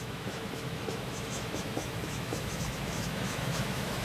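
Marker pen writing on a whiteboard: a run of short, irregular scratching strokes as figures are written.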